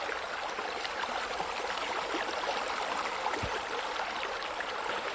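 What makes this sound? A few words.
waterfall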